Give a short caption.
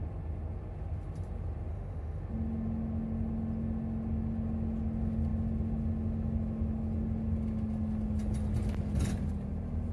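Scania double-decker bus heard from inside the upper deck: a steady low engine drone.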